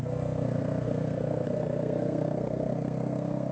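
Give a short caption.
Motorcycle engine running at low speed in traffic, heard from the rider's position, its pitch stepping up and down several times with throttle and gear changes.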